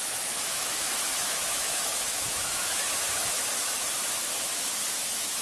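Steady hiss of falling rain, even and unbroken.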